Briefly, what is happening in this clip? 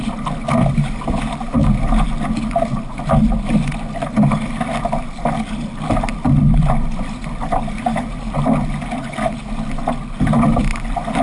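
Six-person outrigger canoe under way.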